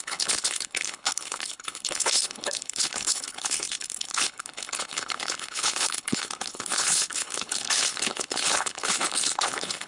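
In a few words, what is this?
foil wrapper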